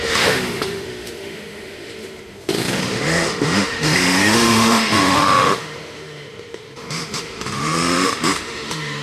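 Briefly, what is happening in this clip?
Honda CR480 air-cooled single-cylinder two-stroke dirt bike, bored to 491 cc, ridden hard: the engine revs up and down again and again as it accelerates, shifts and backs off.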